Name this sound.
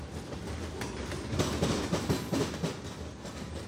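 freight train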